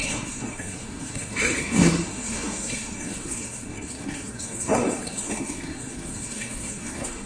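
Water dripping and splashing, with a few louder splashes about half a second, two and five seconds in, over a faint steady hum.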